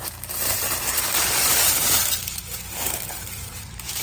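Tissue paper crinkling and rustling as hands unfold its layers inside a cardboard box, with irregular crackles that are loudest around two seconds in.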